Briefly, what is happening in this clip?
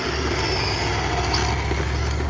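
Electric motor of a 1/10-scale RC drift car whining up and down with the throttle as it drifts figure eights on asphalt, with tyre scrub underneath.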